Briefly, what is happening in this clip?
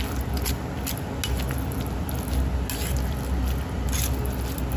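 Metal spoon stirring raw pork pieces in a stainless steel bowl: wet squelching of the meat with scattered sharp clicks of the spoon against the bowl, over a steady low hum.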